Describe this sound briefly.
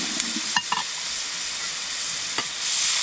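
Pork pieces frying in a wok over a wood fire, a steady sizzle that slowly dies down.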